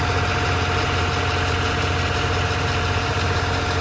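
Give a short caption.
A John Deere utility tractor's diesel engine running steadily, driving a grain auger that is loading a semi grain trailer.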